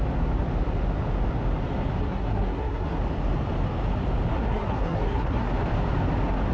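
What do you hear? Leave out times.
Steady low rumble of idling diesel semi trucks, an even noise with no single event standing out.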